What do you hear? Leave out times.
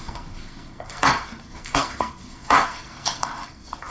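Hands opening a hockey card box: a dozen or so irregular sharp taps and knocks of cardboard and card packaging being handled and set down on a glass counter, with light rustling between them.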